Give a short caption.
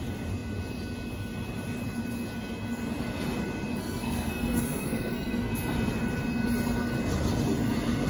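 Union Pacific intermodal freight train's container cars rolling past close by, a steady heavy rumble of wheels on rail.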